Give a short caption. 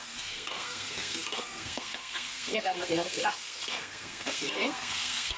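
Tomato wedges sizzling in hot oil in a metal wok, stirred with a metal ladle that scrapes and clicks against the pan over and over.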